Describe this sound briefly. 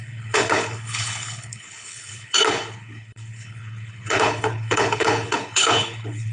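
A bare hand mixing chopped pointed gourd, prawns, onion and spices in a metal karahi: irregular bursts of rattling and scraping as the pieces and fingers knock against the pan. A steady low hum runs underneath.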